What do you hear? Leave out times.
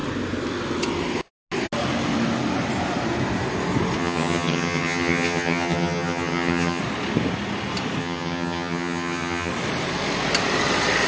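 Steady street traffic noise: the rumble of car engines and tyres on the road.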